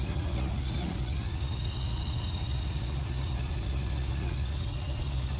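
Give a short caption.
A cordless vacuum pump runs steadily with a low hum.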